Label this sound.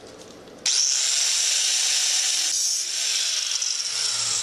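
angle grinder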